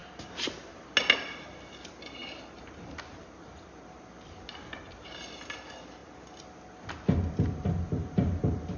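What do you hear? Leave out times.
A few light metallic clinks.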